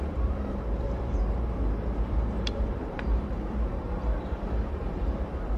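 Steady low outdoor rumble with an even haze over it, broken by two faint short clicks about two and a half seconds in.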